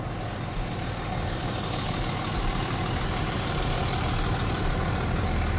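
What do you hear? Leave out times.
Truck engine idling steadily.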